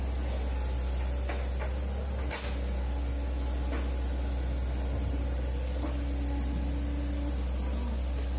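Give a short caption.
Hitachi crawler excavator's diesel engine running steadily under load while the machine digs a ditch, with a few sharp knocks.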